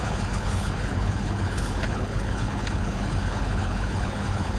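Steady low hum under an even background noise, with a few faint clicks.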